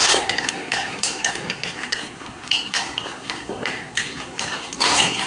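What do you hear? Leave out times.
Chopsticks or a spoon clicking and scraping against a bowl as rice is stirred into soup.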